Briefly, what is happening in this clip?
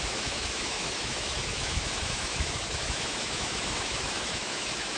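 Waterfall pouring down a rock cliff: a steady, even rush of falling water, with occasional low thumps on the microphone.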